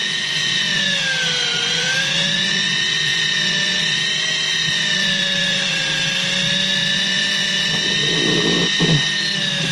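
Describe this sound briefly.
Electric fishing reel motor whining steadily as it winds in line with a fish on.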